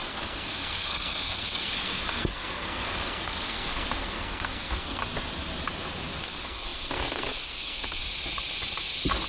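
A few light clicks and knocks of hands handling a rear-view mirror dash cam while its power cable is plugged in, over a steady high hiss.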